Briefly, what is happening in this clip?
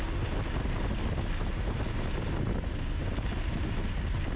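Lotus Evora's V6 engine with heavy wind and road noise inside the cabin at high speed, the car slowing from over 100 mph.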